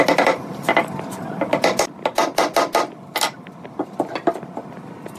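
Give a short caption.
Wooden mallet tapping wooden chair parts together into their joints.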